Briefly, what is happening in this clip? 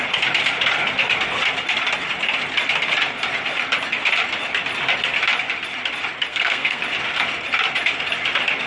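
An old stationary single-cylinder 'black engine' diesel runs an oil expeller through belts, pulleys and a line shaft, making a dense, rapid mechanical clatter of ticks and knocks.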